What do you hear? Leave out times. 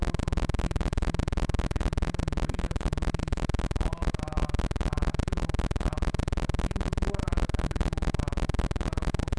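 Loud, unbroken distorted noise with a steady tone running through it and no clear speech: garbled audio.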